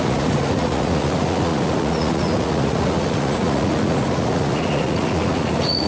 Hill Side, Lancaster, UK - Lancaster Priory Churchyard
An early morning meditation in the grounds of Lancaster Priory. Recorded with the coincident pair of built-in microphones on a Tascam DR-40 (with windshield on and 75Hz low cut).
13 August 2017, ~07:00